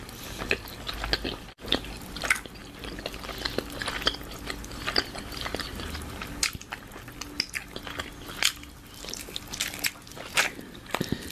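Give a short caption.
Chewing and biting into a barbecue chicken drumstick close to the microphone, with frequent sharp, irregular clicks.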